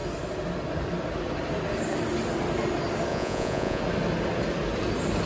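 Steady machinery noise from a running rotary drum carbonization furnace line: a constant rumble and hum with no breaks, getting slightly louder toward the end.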